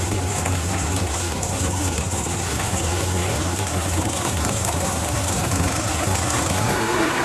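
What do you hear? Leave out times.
Super Comp dragster's V8 engine idling loudly on the starting line.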